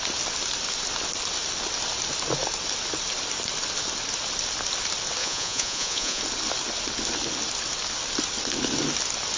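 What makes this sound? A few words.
knife scraping wood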